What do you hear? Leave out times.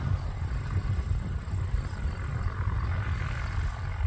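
Wind buffeting the microphone with an uneven low rumble, over the distant drone of the Tecnam P2006T's twin Rotax 912S3 four-stroke engines at taxi power.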